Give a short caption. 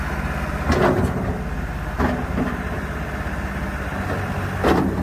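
John Deere 250 skid steer's diesel engine running steadily as the loader is worked.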